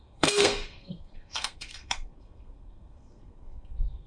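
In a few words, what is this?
air rifle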